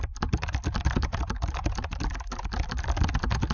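Fast typing on a computer keyboard: a quick, uneven run of key clicks.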